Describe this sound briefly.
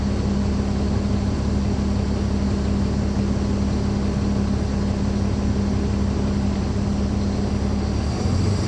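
Caterpillar C13 ACERT diesel engine of a 2009 NABI 416.15 transit bus, heard from inside the passenger cabin, running with a steady drone and a steady hum.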